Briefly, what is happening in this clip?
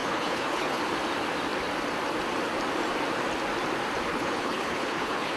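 Steady, even rushing of a river in flood.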